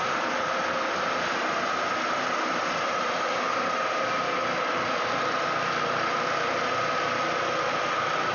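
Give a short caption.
Hongcheng computer-programmed single-needle quilting machine running, its needle head stitching across a quilt with a steady machine noise and a steady high whine.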